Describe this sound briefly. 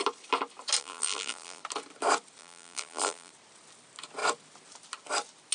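A metal hand plane being handled and its blade adjusted.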